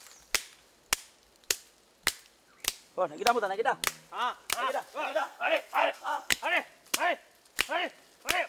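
Open-handed slaps on a lying young elephant's hide, sharp and evenly spaced at a little under two a second, striking it to rouse it to its feet. About three seconds in, a quick run of rhythmic pitched calls joins the slapping.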